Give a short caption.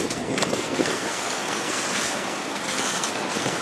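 Wind rushing over the camera microphone during a fast run down a groomed ski slope, with the steady hiss and scrape of sliding on packed snow.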